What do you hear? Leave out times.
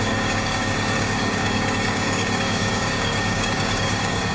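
ThyssenKrupp MS-10 vibratory pile hammer running steadily on a steel pile, with its hydraulic drive droning and a fast, even low pulsing throughout.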